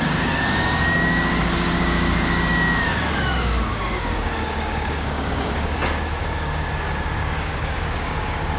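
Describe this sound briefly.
Diesel engine of a 2009 Capacity yard spotter truck running.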